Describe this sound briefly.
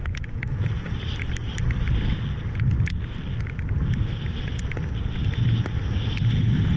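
Wind buffeting the action camera's microphone in gusty swells, with water rushing and hissing past, while riding a wing foil.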